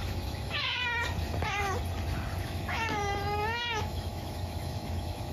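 Munchkin cat meowing three times while looking up at a stink bug that has got indoors: a falling meow, a short second one, then a longer drawn-out meow.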